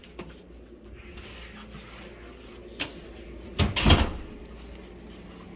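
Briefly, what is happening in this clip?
A hotel room door being opened and let close.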